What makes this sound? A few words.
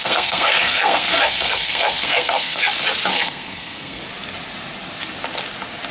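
frying pan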